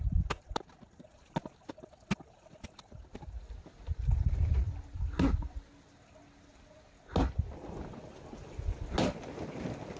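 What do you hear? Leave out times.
Firewood being split with an axe.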